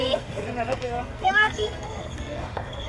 Av. 4 Ote., Centro, Cholula, Pue., Mexique - Cholula - jardin public - "1-2-3 soleil..."
Cholula
dans le jardin public, ambiance "1-2-3 soleil..."